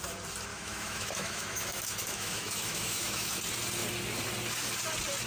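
Indoor shop ambience: a steady low hum with a few brief rustles about two seconds in and again near the end.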